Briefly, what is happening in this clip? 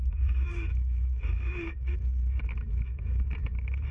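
Quad bike (ATV) engine running as it rides over a rough, muddy trail, a steady low rumble that swells and eases, with several sharp knocks from the machine jolting over the ground.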